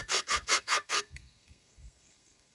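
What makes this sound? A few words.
hacksaw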